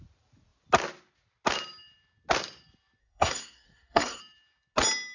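Shot-timer start beep, then six .22 rimfire pistol shots about three-quarters of a second apart, each followed by the ring of a steel target plate being hit.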